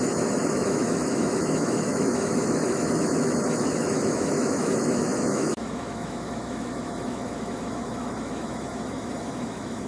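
Steady hum and hiss of running machinery on an airfield flight line, with no distinct events. It drops suddenly in level about five and a half seconds in and runs on more quietly.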